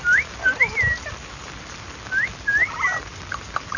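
Wet Amazon parrot giving short, whiny whistled calls, each rising then falling, in two groups of about three notes a second or so apart. This is the crying of a parrot upset at being soaked by rain; a few faint clicks come near the end.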